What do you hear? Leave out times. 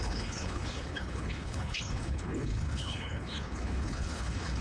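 Small aviary birds (finches, weavers and bishops) chirping in many short, high calls scattered throughout, over a steady low rumble.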